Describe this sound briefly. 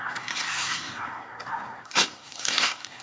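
Rustling of fabric and gear bags, with a few sharp knocks and clicks as camping gear is handled and moved around.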